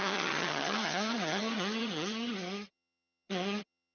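Motocross bike engine at high revs, its pitch dipping and rising about three times a second as the throttle is chopped and reopened. It cuts off abruptly about two and a half seconds in, with a short burst of the same engine note just before the end.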